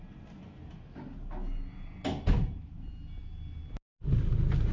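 Two sharp knocks over a low hum, then, after a cut, the steady low rumble of a 2004 Volkswagen Golf's engine running, heard from inside the cabin.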